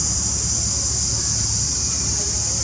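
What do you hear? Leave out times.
Steady high-pitched insect chorus over a low background rumble.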